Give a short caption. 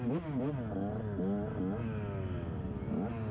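Motocross bike engine revving up and easing off again and again under hard riding, its pitch climbing and dropping with each burst of throttle and gear change.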